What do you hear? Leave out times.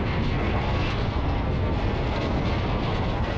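Wind rushing over the microphone at the side of a moving train, over the train's steady running noise; a loud, even rush with no breaks.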